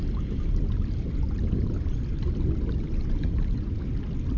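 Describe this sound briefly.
Running water: a faint trickle.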